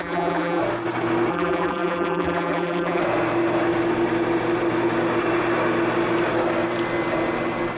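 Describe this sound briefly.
Milling machine spindle running steadily with a countersink cutting into a metal plate.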